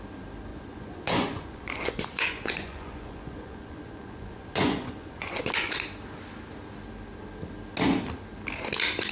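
ZEL OD-25 Turbo spring-loaded desoldering pump being fired and re-cocked three times. Each time its plunger releases with a sharp snap, followed about half a second later by a quick run of smaller clicks as it is pushed back down and latched.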